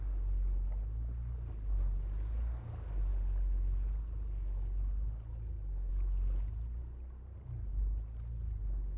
Curonian lagoon. Historical wooden boat strugling with wind. Recorded with tiny Instamic recorder.